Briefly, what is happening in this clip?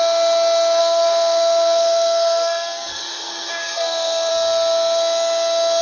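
DeWalt plunge router running with a steady high whine as its bit routes the J-slot into the wooden yarn bowl held in the jig.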